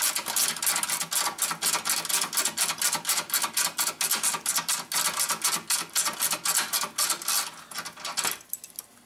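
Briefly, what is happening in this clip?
Hand socket ratchet clicking as a nut is worked loose from a stud.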